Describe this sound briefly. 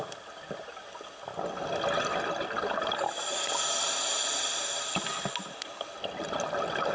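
Scuba divers breathing underwater.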